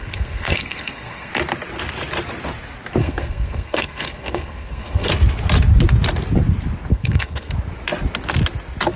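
Small wooden boards knocking and clacking as they are laid and shifted on a driftwood log: several sharp knocks spread out, the loudest about a second in, with a low rumble midway.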